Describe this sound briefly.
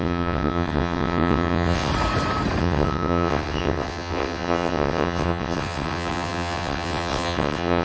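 Heavy diesel engines of a Shantui DH17 bulldozer and a Shacman dump truck running hard as the dozer pushes the stuck truck through soil.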